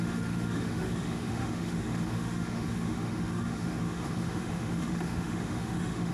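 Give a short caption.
Steady, loud mechanical hum from a street-food frying stall, heard with the bubbling of oil in a large deep-fry wok.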